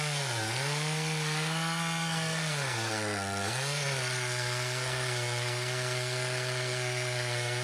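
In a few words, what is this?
chainsaw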